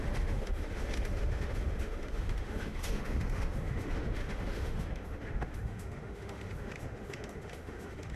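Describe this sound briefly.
Wind buffeting an action camera's microphone as an e-mountain bike rides over a rough trail, with tyre rumble and the bike rattling and clicking over stones.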